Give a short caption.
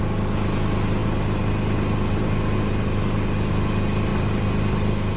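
Small helicopter's engine and rotor running steadily on the ground, heard from inside the cockpit: a loud, even drone with a fast regular beat and a few steady whining tones above it.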